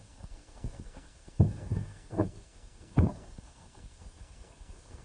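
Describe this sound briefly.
Wooden shelf being handled and set into a wooden cabinet carcass.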